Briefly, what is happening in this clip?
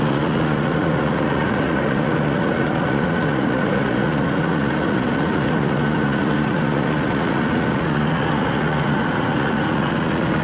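Dixie Chopper zero-turn riding mower running steadily while its deck chops leaves: an even engine drone with a steady high whine over it.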